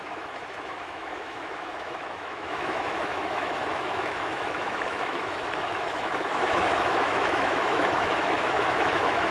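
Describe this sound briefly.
Running water with a steady rush like a brook.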